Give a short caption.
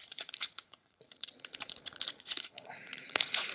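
Football trading cards being handled close to the microphone: a rapid run of crisp scratching, sliding and clicking as the card stock rubs and flicks against other cards.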